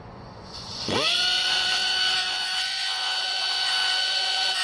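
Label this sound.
cut-off tool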